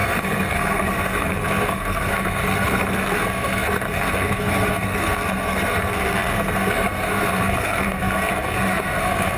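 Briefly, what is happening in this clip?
Supercharged, alcohol-burning big-block Chevrolet V8 of a rear-engine dragster idling steadily, heard from close up.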